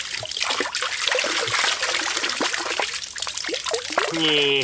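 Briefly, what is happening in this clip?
Water sloshing and trickling as a container is dipped into a woodland pond and filled, in irregular splashes and pours.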